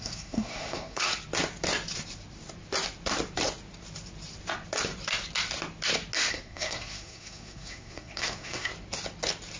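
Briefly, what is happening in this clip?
A deck of tarot cards being shuffled by hand.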